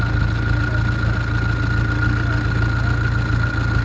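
Vintage car engine idling steadily while the car stands waiting, with a steady thin high tone running alongside.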